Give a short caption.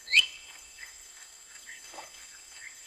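Bat hawk calling: two pairs of loud, sharp, upward-sweeping calls.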